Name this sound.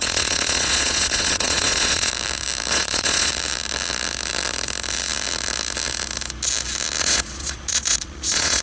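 welding arc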